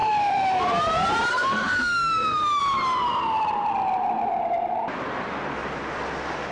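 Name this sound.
siren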